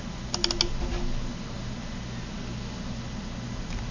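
A quick cluster of about four computer mouse clicks about half a second in, then a faint steady low hum.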